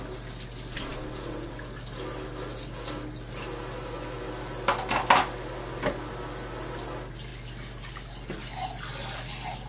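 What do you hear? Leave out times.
Kitchen tap running steadily into a sink.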